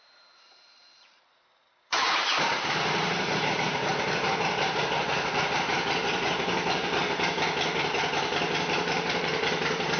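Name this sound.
motorcycle engine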